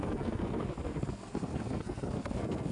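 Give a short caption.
Wind rushing over the microphone of a moving motorcycle, with the Suzuki V-Strom's V-twin engine running steadily underneath.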